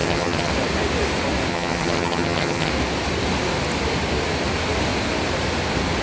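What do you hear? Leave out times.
Steady rushing water noise at a swimming pool as swimmers splash through the butterfly leg of a race.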